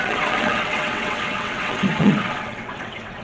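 A toilet with a wall-mounted plastic cistern being flushed: a rush of water that is loudest at first and dies down over the next few seconds. The newly plumbed toilet working.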